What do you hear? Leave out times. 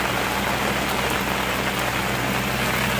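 Heavy diesel engine of an excavator running with a steady low drone.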